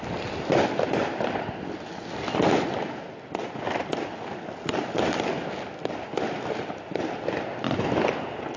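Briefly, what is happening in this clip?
Many fireworks going off at once all around: a constant rattle of overlapping bangs and crackles, with several heavier spells of louder explosions.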